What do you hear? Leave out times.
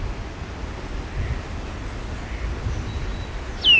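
Eurasian nuthatch calling: clear whistled notes, each sliding sharply down in pitch.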